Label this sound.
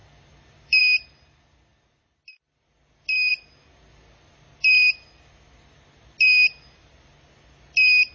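buzzer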